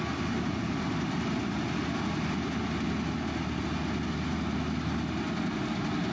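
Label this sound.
construction machinery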